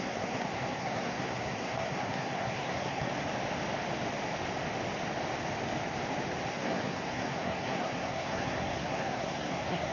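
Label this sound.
waterfall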